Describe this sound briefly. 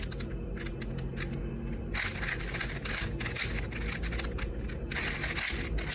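A 3x3 Rubik's Cube being solved by hand: quick runs of plastic clicking as its loose, smooth-turning layers are twisted.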